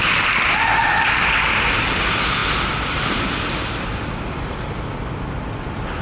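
Applause from a small group with a brief cheer about half a second in, fading away over about five seconds.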